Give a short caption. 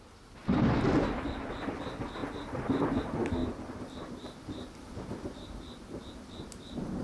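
Thunder over steady rain.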